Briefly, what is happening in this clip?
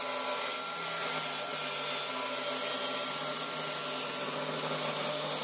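Shop vacuum running steadily with a table saw cutting wood.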